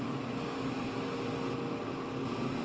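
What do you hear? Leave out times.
Steady mechanical hum with a few low held tones, heard inside a moving elevator car.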